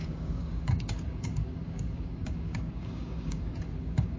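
Small hard plastic clicks and taps of Lego pieces being handled, as a minifigure's headpiece is taken off and the figure is pressed into the car's seat. The clicks come irregularly, about a dozen, with the sharpest near the end.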